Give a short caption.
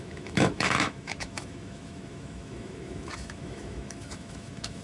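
3D-printed plastic chassis parts being handled and pushed together: scattered clicks and knocks, with scraping and rubbing as the extrusion bars and motor clamps slide into the brackets.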